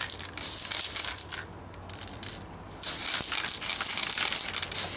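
Aerosol spray paint can hissing as paint is sprayed onto a steel helmet, in two bursts with a pause of about a second and a half between them.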